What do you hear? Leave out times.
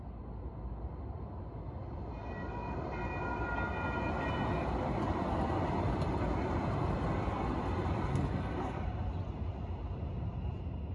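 Sacramento Regional Transit light rail train passing over a street crossing.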